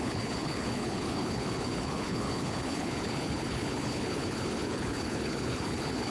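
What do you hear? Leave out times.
A rain-swollen, muddy waterfall and its rapids rushing steadily. The fast, heavy flow comes from fresh rainwater running off the forest.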